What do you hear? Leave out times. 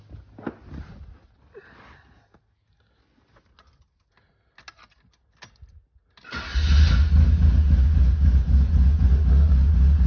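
A few faint clicks and light knocks.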